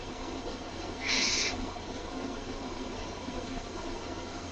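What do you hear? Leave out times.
Alcohol marker tip being drawn across paper, faint.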